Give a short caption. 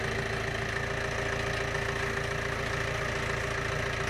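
Tractor engine idling steadily at an even pitch, with no revving.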